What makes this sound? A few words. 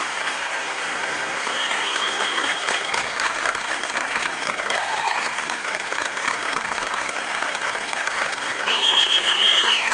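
applause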